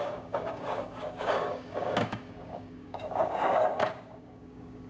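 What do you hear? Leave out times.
Hands handling plastic juicer cups and cut produce on the counter: several rough rubbing and scraping bursts with a few sharp knocks, over a faint steady hum.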